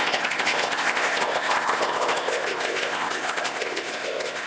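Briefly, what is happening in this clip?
Large-scale model goods train running past close by: a quick, steady stream of clicks from the wheels over the rail joints, over a rolling rush that swells as it passes. People talk in the background.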